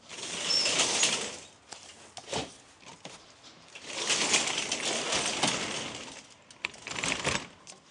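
Roll-up rear door of a U-Haul box truck rattling as it is pulled down in stretches, with a sharp knock between them. The rattling cuts off abruptly near the end.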